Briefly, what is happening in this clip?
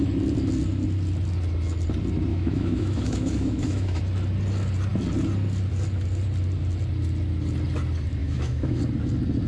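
Side-by-side UTV engine running under load over rough trail, its pitch rising and falling with the throttle, with a few sharp knocks from the machine over the rocks.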